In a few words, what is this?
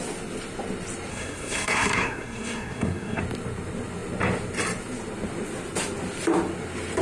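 kitchen tap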